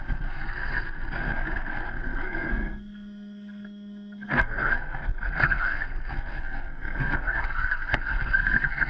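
Electric motor and geartrain whine of a radio-controlled rock crawler, heard from a camera mounted on it as it drives through snow. The pitch wavers with the throttle. The drive cuts out for about a second and a half in the middle, leaving only a faint steady hum, then starts again with a sharp click.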